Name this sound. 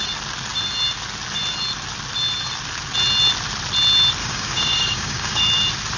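reversing alarm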